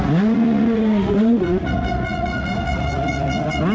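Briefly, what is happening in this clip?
A 125cc two-stroke motocross bike engine revving up and down as it is ridden hard.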